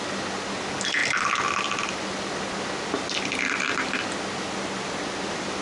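Thick puréed asparagus soup poured from a saucepan into two ceramic ramekins, one after the other: two short, wet, splashy pours about two seconds apart.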